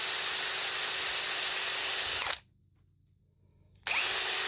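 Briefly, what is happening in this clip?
Electric drill spinning a wire cup brush against an engine's intake valve to scrub off carbon buildup.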